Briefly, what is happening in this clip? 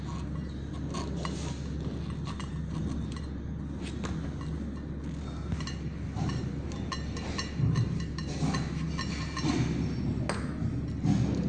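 Small clicks, taps and clinks of metal and glass parts being handled as an air compressor's regulator and glass filter bowl are taken apart, with a few sharper clicks, over a steady low hum.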